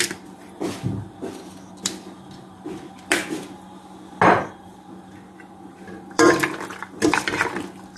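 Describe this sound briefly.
Long metal spoon stirring penne in a thick four-cheese sauce in a stainless steel pot, with irregular clinks and scrapes against the pot's side and rim.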